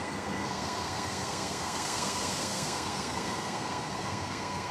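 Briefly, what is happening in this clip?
A Shinkansen bullet train running through the underground Ueno Station platform without stopping.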